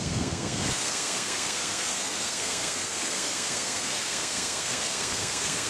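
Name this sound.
waterfall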